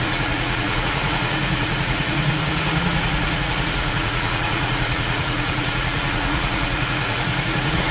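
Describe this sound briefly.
Motorcycle engine idling at a stop, a steady low running sound with even firing pulses.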